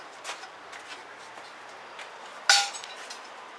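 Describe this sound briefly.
Pieces of cut sheet glass clinking and knocking against each other and the work table as they are handled.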